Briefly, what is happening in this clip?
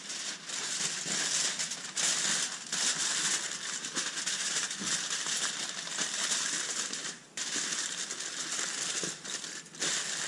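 Aluminium foil crinkling and crackling as hands fold and crimp it around a foil-wrapped fish head on a metal sheet pan.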